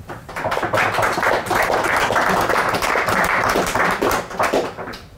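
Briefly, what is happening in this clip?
A small audience clapping.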